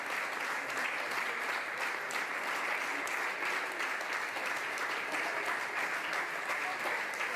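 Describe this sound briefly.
Audience applauding: a long, steady round of clapping from a seated crowd.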